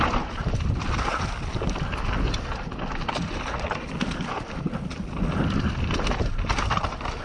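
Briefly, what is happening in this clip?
Mountain bike descending a dirt singletrack, heard from a camera mounted on the bike or rider: tyres rolling over dirt and roots.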